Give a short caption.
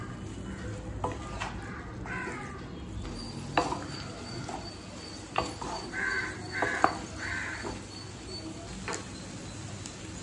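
Spatula stirring and tossing fried rice in a metal kadai: irregular scrapes and knocks against the pan over a faint sizzle.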